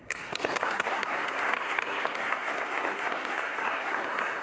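An audience applauding, with dense clapping that starts suddenly about a third of a second in and then holds steady.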